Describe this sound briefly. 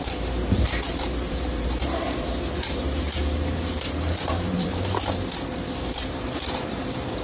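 Apples being peeled by hand, the blade cutting through crisp skin and flesh in many quiet, irregular ticks and scrapes.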